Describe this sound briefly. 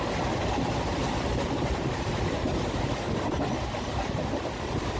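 Suburban electric local train running at speed, heard from inside a carriage at an open window: a steady rumble and clatter of wheels on the rails.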